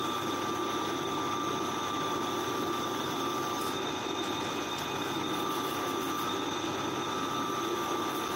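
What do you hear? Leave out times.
Tormek sharpening machine running steadily, its motor and wheel giving a constant hum with a thin high whine, while a knife held in the jig is ground along the wheel. A high grinding hiss from the blade on the wheel drops out briefly a few times as the blade is moved.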